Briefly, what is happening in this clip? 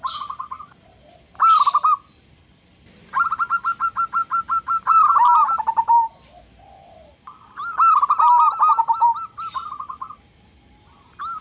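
Zebra doves of the local Indonesian perkutut strain cooing in repeated phrases of rapid staccato notes.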